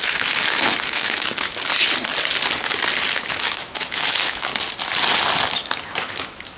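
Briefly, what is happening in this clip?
Clear plastic wrapping crinkling as it is pulled and peeled off a spiral-bound paper planner by hand.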